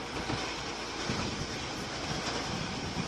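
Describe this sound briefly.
Miniature railway carriage running along 15-inch gauge track.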